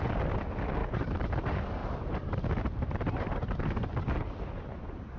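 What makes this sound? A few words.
wind noise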